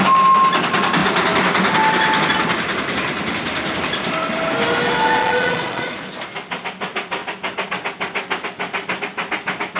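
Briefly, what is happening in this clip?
Narrow gauge steam train running.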